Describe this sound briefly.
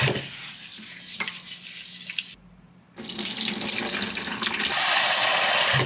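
Rice being washed in a glass bowl at a stainless steel kitchen sink. Tap water runs into the bowl in three long spells, and the cloudy rinse water is poured off into the sink.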